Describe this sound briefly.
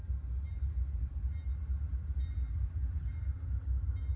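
Amtrak GE P42DC diesel locomotive pulling a passenger train out of the station under power.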